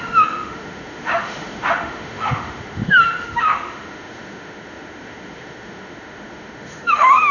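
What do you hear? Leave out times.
A pack of 13-inch beagle bitches giving tongue on a rabbit's line.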